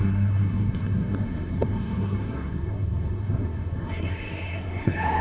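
Youth baseball field ambience. A steady low hum stops near the end, a few faint knocks sound, and high-pitched children's voices call out in the last second or so.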